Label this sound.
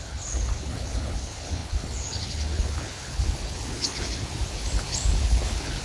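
bird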